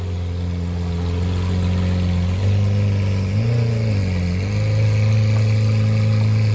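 Lamborghini Aventador's V12 running at low revs as the car creeps forward, with a short rise and fall in revs about three and a half seconds in.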